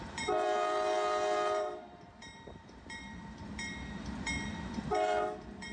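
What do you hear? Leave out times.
Norfolk Southern Dash 9 diesel locomotive's air horn sounding three blasts, long, short, long, each a steady multi-note chord. A low diesel rumble runs between the blasts.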